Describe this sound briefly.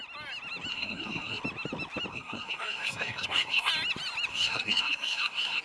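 A flock of waterbirds calling without a break.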